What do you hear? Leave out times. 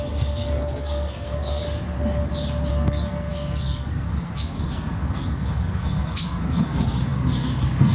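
Wild birds chirping and singing.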